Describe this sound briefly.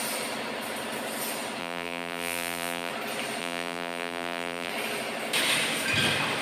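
Workshop machinery running with a steady hum.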